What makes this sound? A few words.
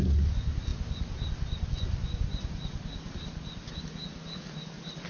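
knock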